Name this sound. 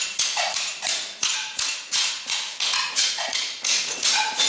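tapping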